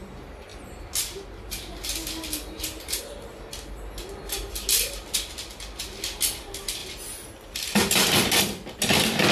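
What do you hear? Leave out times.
Nylon tent fabric rustling and being handled.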